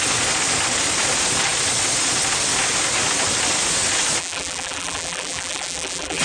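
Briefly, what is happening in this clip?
South African Railways class 19D steam locomotive running with a goods train, heard from the footplate: a steady rush of steam and running noise.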